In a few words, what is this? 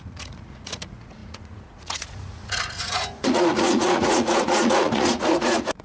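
hand saw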